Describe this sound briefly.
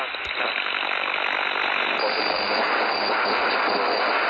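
Receiver audio from a CB radio channel on 27.100 MHz FM.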